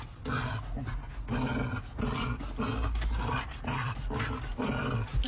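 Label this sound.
dog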